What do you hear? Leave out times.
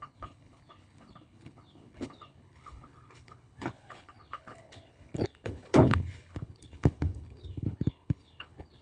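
Chickens clucking and small birds chirping repeatedly in the background. A few knocks and thumps from the work on the wooden boat come in over them.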